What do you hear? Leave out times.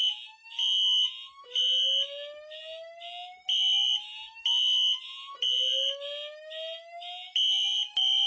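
Fire alarm system in alarm, with several notification appliances sounding together.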